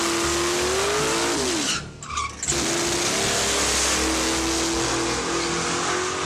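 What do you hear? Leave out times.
Drag car's engine held at high revs in a burnout, its rear tyres spinning and squealing on the track.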